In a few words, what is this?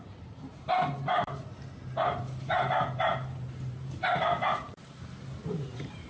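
impact wrench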